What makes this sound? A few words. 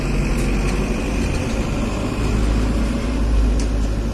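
engine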